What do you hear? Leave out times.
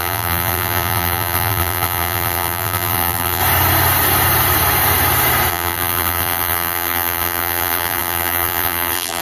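Handheld angle grinder grinding steel, running steadily under load without a break.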